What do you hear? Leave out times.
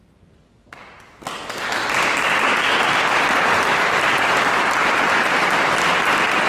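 Audience applauding.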